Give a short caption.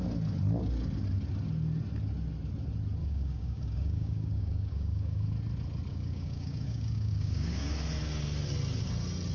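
Rally car engines idling with a deep, steady rumble.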